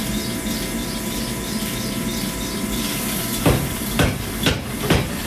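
Power hammer striking a hot mosaic damascus billet with light blows, about two a second, on the billet's first forge-welding heat. The blows start a little over halfway through, over a steady machinery hum.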